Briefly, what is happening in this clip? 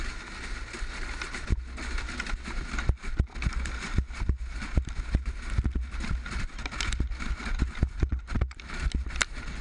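Snowmobile engine running steadily ahead while towing a sled, under heavy wind rumble on the microphone and the sled hissing and jolting over packed snow.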